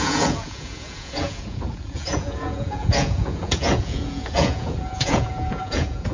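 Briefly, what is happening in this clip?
GWR pannier tank No. 1369, a small 0-6-0 tank engine, hisses loudly with steam from its cylinder drain cocks as it moves off.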